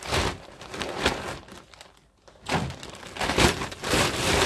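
Plastic shopping bag crinkling as a hand rummages inside it. The crinkling comes in uneven bursts, stops briefly about two seconds in, then picks up again.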